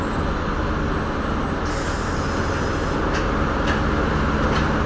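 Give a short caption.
Steady engine and road rumble inside a city bus as it comes to a stop.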